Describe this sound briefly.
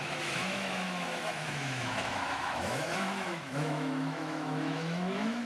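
Rally car engine, a Mk1 Ford Escort, working hard through a tight hairpin. Its revs fall and climb several times as it brakes, changes gear and accelerates away.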